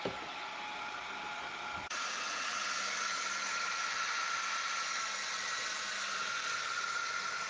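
Handheld hair dryer running steadily, blowing air into the opening of a plastic brake fluid reservoir to dry it after an alcohol rinse: a steady rush of air with a thin whine. About two seconds in it turns louder and hissier.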